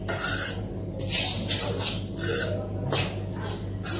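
Metal spoon stirring powdery roasted gram flour and ghee in a stainless steel bowl: repeated scraping strokes against the bowl, about two a second, over a faint steady hum.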